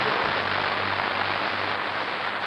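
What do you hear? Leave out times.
A steady, even rushing noise, like heavy rain, at an unchanging level.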